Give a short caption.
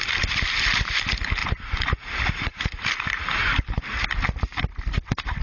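Snow shovel sliding fast down a snow run: a steady rush of wind on the microphone and the blade scraping over the snow.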